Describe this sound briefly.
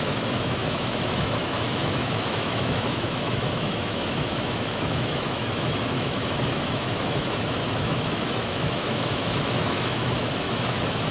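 Heavy rain pouring steadily onto a car's roof and windshield, heard from inside the car as a dense, even wash with a deep low rumble.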